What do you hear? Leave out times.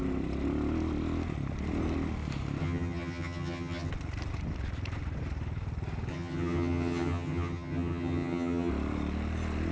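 Motocross bike engine running hard.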